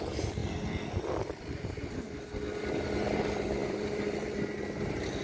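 Steady drone of a distant motor engine, with a constant low rumble underneath.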